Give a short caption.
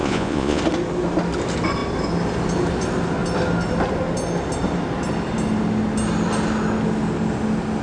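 SEPTA Kawasaki light-rail trolley rolling slowly out of a tunnel portal and past on curved street track, its wheels clicking over the rail joints, with a steady low hum and several brief wheel squeals on the curve.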